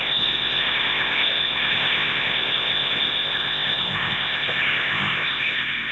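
Racing kart engine running hard at lap speed, heard loud and steady from a camera mounted on the kart.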